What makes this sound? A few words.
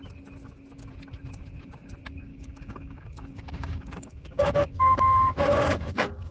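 tractor engine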